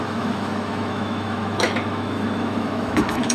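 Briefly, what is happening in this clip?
Light metallic clinks and rattles over a steady machine-shop hum, from a freshly parted-off metal piece being handled at the lathe among the swarf.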